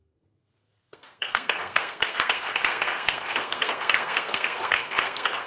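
The last low note of a solo cello fades away, followed by a second of near silence. Then a small audience starts clapping about a second in and keeps up steady applause.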